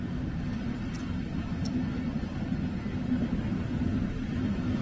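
Train running in the station: a steady low rumble with a constant hum.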